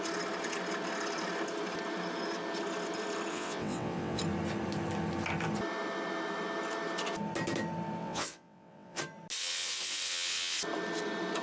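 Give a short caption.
Small steel parts clicking and clinking as they are handled on a steel welding table, over a steady shop hum. There are two loud bursts of hissing noise with a wavering high whine.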